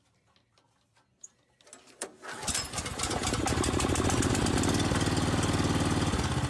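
Kohler Command Pro engine on a pressure washer pull-started with its recoil cord, catching on the first pull about two seconds in and then running steadily and loud. It starts again after a new spark plug and ignition coil cured a no-spark fault.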